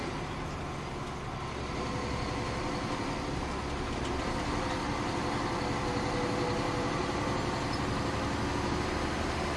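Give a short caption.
Caterpillar 3406 inline-six turbo diesel of a 1994 Ford L9000 truck running as the truck is driven, a deep steady engine note that steps up and down in pitch and level several times.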